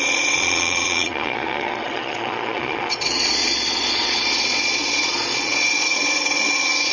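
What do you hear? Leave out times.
Grinding wheel running with a steel cuticle nipper pressed against it freehand, a steady rasping hiss of metal on the stone over the motor's hum as the corners of the jaws are ground off.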